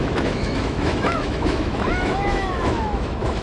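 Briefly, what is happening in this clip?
Tail end of a Union Pacific freight train rolling through a road crossing: a steady rumble with wheels clacking over the rails.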